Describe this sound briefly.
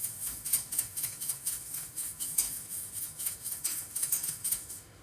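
Wire whisk beating a cream sauce in a stainless steel saucepan, its wires clicking rapidly against the sides and bottom of the pan.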